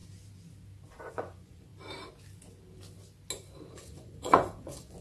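Metal fork mashing a soft banana on a ceramic plate: a few scattered clicks and scrapes of fork tines on the plate, the loudest about four and a half seconds in.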